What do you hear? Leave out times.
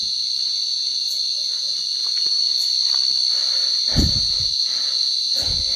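Steady, high-pitched chorus of night insects, a continuous shrill drone. A few low thumps break in.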